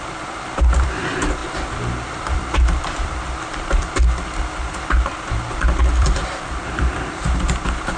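Typing on a computer keyboard: faint key clicks in short, irregular runs of keystrokes with pauses between them.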